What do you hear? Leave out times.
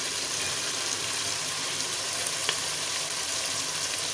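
Chicken pieces in oil and tomato masala sizzling and bubbling steadily in a karahi over medium heat, the bhuna (frying) stage of a chicken karahi.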